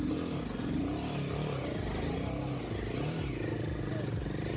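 Royal Enfield Himalayan 450's single-cylinder engine revving, its pitch rising and falling several times.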